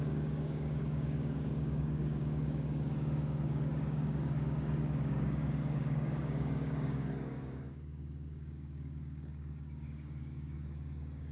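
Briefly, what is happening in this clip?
Model steam locomotive and train running along garden railway track: the steady hum of its electric motor and gearing, with the rush of wheels rolling on the rails.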